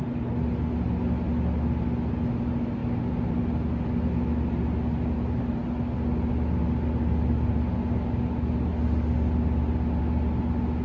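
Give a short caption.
Steady mechanical hum with a constant low tone, from a machine running without change.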